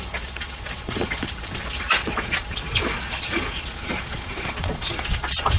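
Toggenburg goat kid sucking at a feeding bottle's nipple: a run of faint wet clicks and smacks, with one sharp click about one and a half seconds in.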